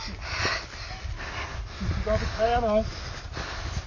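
Footsteps swishing through long grass on a narrow path, over a low rumble on the moving microphone.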